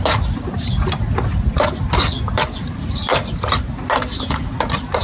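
Metal ladle scraping and knocking against a steel wok while stirring a sauce, in irregular sharp clicks every half second to a second, over a low steady rumble.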